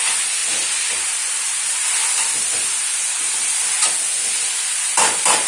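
Shredded cabbage and meat sizzling as they fry over high heat in a metal pan, stirred with a slotted metal spoon. Near the end come a few sharp clacks of the spoon against the pan.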